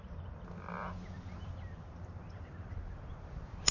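A golf club strikes a ball on a fairway shot: one sharp, very short crack just before the end, the loudest sound here, over a low steady rumble.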